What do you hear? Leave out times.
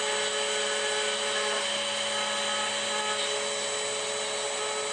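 A 3040 desktop CNC router's spindle running.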